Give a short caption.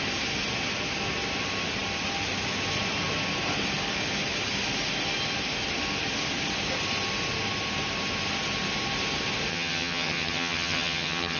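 Steady din of machinery running on a cabinet panel factory floor: processing lines and dust-extraction ducting, with a few faint steady hums running through the noise.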